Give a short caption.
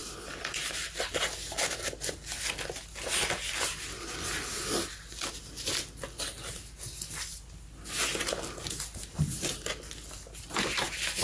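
Paper rustling and crinkling as the layered pages, tucks and cards of a handmade paper journal are turned and handled.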